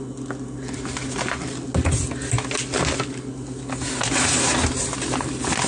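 Plastic MRE meal pouches being handled in a cardboard box: a few knocks and thumps as a pouch is set down and the box is reached into, then rustling and crinkling as the next pouch is pulled out near the end.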